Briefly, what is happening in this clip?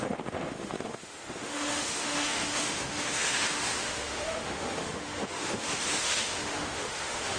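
Wind buffeting the microphone over the rush of the sea from a sportfishing boat under way in 4 to 5 foot seas, with a steady engine hum underneath.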